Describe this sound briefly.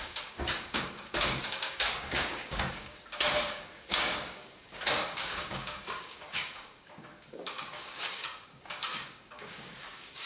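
Plastering trowel scraping and spreading a third coat of plaster along a wall chase, in a quick irregular run of short strokes.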